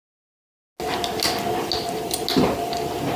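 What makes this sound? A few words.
leash clip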